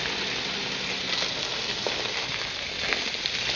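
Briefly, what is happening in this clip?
Nissan Safari Y61 4x4 crawling over rutted dirt: its engine running low and steady under a constant outdoor hiss, with scattered crackles and clicks.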